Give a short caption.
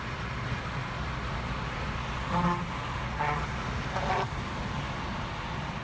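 Steady low drone of a car's engine and tyres, heard from inside the moving car's cabin.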